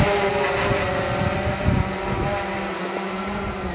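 Quadcopter's electric motors and propellers humming in flight, a steady hum of several tones that waver slightly as the motor speeds shift.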